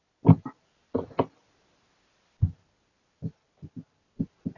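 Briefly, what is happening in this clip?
Loose LEGO pieces being gathered up and set down on a tabletop.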